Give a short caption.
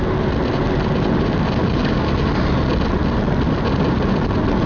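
Steady road and engine noise heard inside the cabin of a moving car.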